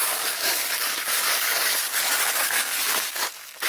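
Clear plastic bubble wrap crinkling and rustling as it is pulled open by hand, easing off briefly near the end.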